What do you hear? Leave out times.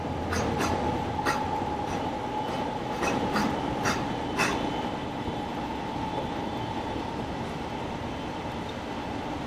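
Inside the car of an electric commuter train running between stations.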